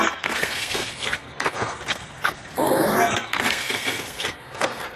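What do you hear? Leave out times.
Skateboard being ridden at a concrete ledge: wheels rolling and scraping along the ledge in several noisy stretches, broken by sharp clacks of the tail popping, the board slapping down and hitting the ground.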